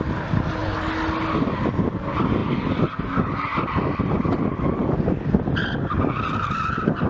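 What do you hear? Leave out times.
Car engine held at high revs while the tyres skid and squeal through a drift and a smoky burnout on concrete.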